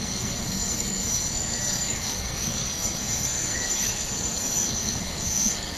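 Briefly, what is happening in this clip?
Insects chirring in a steady, pulsing high trill, with a few short bird chirps and a low background rumble.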